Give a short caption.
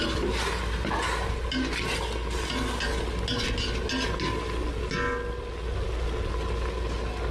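Chicken pieces sizzling in a pot as they fry in their own rendering fat, stirred with a utensil that scrapes and knocks against the pot.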